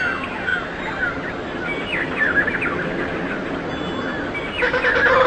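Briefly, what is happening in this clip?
Small birds chirping in many quick, falling chirps.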